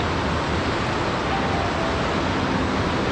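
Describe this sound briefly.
Rushing water: a steady, even roar with no surges or breaks.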